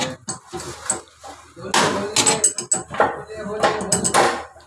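Pliers clinking and scraping on steel as the top nut of a soda machine's solenoid valve is tightened: a string of sharp metallic clinks, the loudest about two seconds in and near the end.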